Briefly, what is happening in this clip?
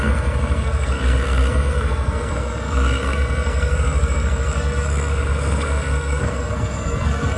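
Diesel engines of several hydraulic excavators, one of them a Komatsu, running under load while digging and swinging: a steady low rumble that swells and eases with the work, with a faint thin whine wavering in pitch above it and a few light knocks.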